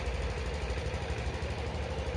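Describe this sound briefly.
An engine running steadily at idle.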